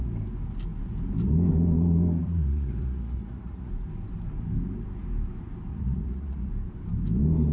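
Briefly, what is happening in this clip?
Toyota Celica ST205's turbocharged 3S-GTE inline-four, heard from inside the cabin, with its exhaust freshly repaired.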